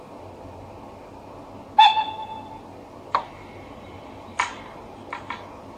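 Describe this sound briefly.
Leosoundlab sound decoder in a Roco H0 model of the FS E.432 electric locomotive, played through its small speaker: a series of sharp clicks over a low steady hum.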